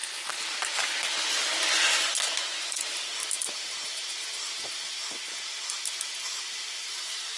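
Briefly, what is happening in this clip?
Metal hand tools and parts clinking and tapping against a motorcycle engine's aluminium crankcase as it is dismantled.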